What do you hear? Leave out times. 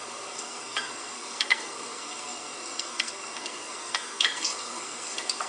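Breaded meatballs frying in hot vegetable oil.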